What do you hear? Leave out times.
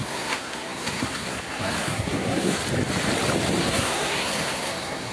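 Shallow surf washing around feet wading through it, with splashing steps and wind buffeting the microphone.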